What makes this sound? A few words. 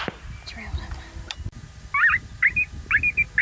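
rifle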